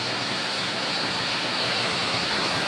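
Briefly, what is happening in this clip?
Steady rushing of a fast river, growing gradually louder.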